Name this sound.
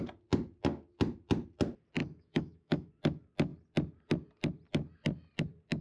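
hammer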